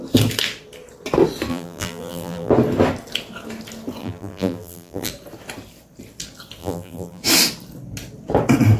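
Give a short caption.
Close-up eating sounds: chewing and wet mouth smacks of someone eating rice and dried-meat curry by hand, in irregular sharp clicks, with light clinks from a metal plate.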